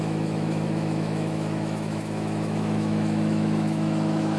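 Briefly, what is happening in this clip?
Electric chaff cutter and grain crusher running under load, its motor humming steadily while the cutter blades chop green stalks fed into the inlet.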